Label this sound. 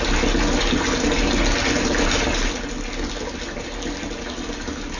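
water tap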